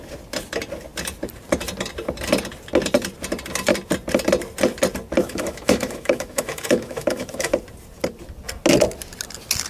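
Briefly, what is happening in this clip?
Hand tool loosening the ground connection of the anti-afterfire solenoid on a Cummins Onan QG 4000 generator's carburetor.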